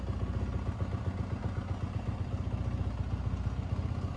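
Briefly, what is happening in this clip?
2018 Yamaha YZ450F single-cylinder four-stroke motocross engine, warming up after a cold start.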